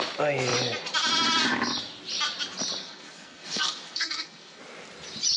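A lamb bleating once, a loud quavering call about a second in, with short clicks and straw rustling around it.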